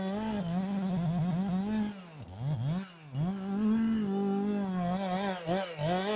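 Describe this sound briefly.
Two-stroke chainsaw at full throttle cutting a felled tree, its pitch dipping again and again as the chain bites.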